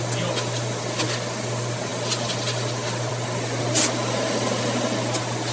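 Jackson commercial dishwasher running a cycle: a steady low hum under an even hiss, with a few brief sharp clicks, the loudest about three and a half seconds in.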